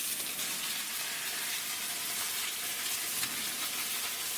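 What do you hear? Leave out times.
Molten lead pouring in a steady stream from a crucible into a steel boat keel cavity.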